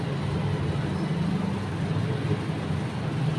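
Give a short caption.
Steady low rumble of street traffic.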